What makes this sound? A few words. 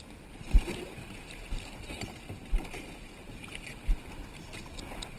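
kayak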